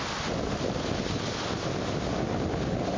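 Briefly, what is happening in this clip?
Small ocean waves breaking and washing up a sandy beach, largely covered by steady, loud wind buffeting on the microphone.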